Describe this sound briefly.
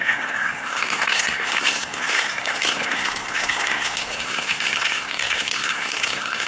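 Water gushing from an open outdoor tap and splashing onto cupped hands and a tiled basin as a man washes his hands and face. The splash rises and falls as his hands move in and out of the stream, with a few brief lulls.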